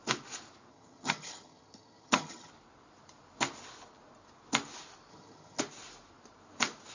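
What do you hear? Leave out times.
Kitchen knife slicing a cucumber on a plastic cutting board.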